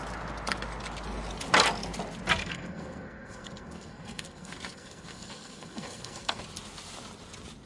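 Bamboo poles knocking against each other as they are handled and dropped on the pile, with a sharp knock about one and a half seconds in and fainter clatter after.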